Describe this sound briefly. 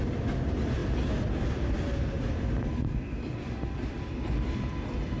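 R188 subway train running past on the elevated steel structure of the IRT Flushing Line.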